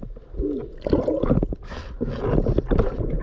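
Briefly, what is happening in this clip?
Underwater rushing and gurgling of water and bubbles against the camera, with many knocks and scrapes, as a spearfisher swims with his speargun and a speared fish. It starts abruptly and carries on without a break.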